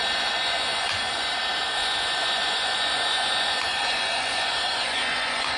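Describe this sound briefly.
Milwaukee M18 cordless heat gun running steadily.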